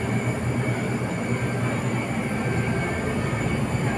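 Steady machine hum and hiss with a faint, constant high whine, unbroken throughout.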